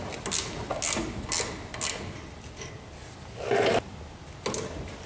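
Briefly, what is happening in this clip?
Hand ratchet clicking in short strokes as the top bolts on a steering shaft collar are backed out.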